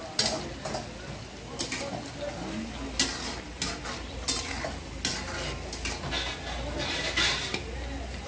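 Long metal ladles scraping and knocking against steel karahi woks as chicken karahi is stirred, in quick irregular strokes over a steady sizzle. Underneath is the low, steady rush of the gas burners.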